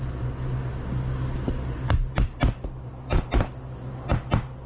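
A rigid plastic card holder knocked against a wooden desk: about seven sharp taps starting about two seconds in, mostly in quick pairs, over a low steady hum.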